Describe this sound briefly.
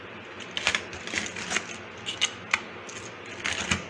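Hard crab shells clicking, scraping and clattering against each other and a stainless steel sink as a hand rummages through a pile of freshly caught swimming crabs. The clicks come irregularly.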